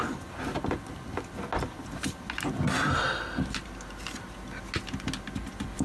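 Handling clicks and plastic scraping as spade connectors and their plastic housing are pulled off a sealed lead-acid battery's terminals. There is one sharp click about one and a half seconds in, then a brief scraping rustle a second later.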